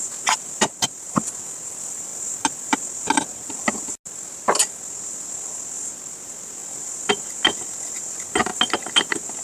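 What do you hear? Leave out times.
Metal espresso tools handled on a counter: scattered clicks and taps from the dosing cup, dosing funnel and portafilter, over a steady high-pitched whine.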